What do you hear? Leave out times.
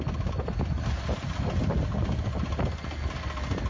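MT-LB tracked carrier's V8 diesel engine running hard while its tracks clatter, as it drives out of the stream through slush.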